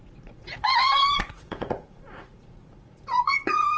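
American alligator hatchling calling: two high-pitched, steady calls, one about a second in lasting about half a second and another starting near the end.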